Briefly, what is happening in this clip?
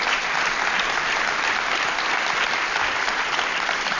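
Audience applauding.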